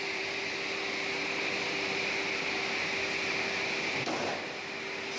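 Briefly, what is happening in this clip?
Two-side brush roller sanding machine running on plywood: a steady drone with a constant hum. Five brief knocks are spread unevenly through it.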